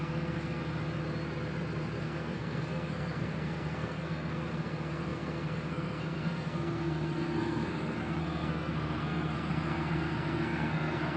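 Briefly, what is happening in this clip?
Tractor-mounted horizontal directional drilling rig running: the engine drones steadily while the hydraulic drill head drives the drill rod into the ground.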